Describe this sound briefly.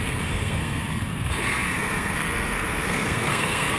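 Wind rushing over the camera's microphone as a skydiver descends under an open parachute canopy: a steady low rumble that swells slightly now and then.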